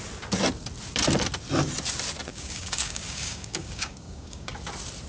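Knocks and scrapes of equipment being handled at a pickup's tailgate while a diesel heater box is set up: a few sharp knocks in the first half, the loudest about one and a half seconds in, then quieter rustling and handling.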